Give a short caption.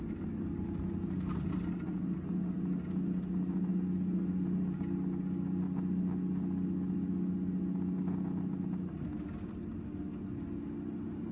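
Hyundai 330 excavator's diesel engine and hydraulics running steadily under load as it digs, swings and dumps loads into a dump truck, with occasional short clanks and rattles.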